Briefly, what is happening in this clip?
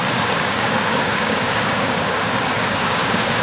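Shallow river water rushing steadily over a low weir and around rocks.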